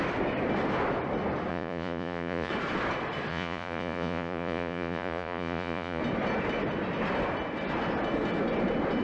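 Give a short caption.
Freight train of piggyback trailers on flatcars rolling past close by, with a steady rumble of wheels on rail and repeated clacks as the wheels cross rail joints.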